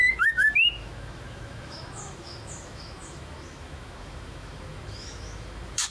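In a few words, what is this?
shama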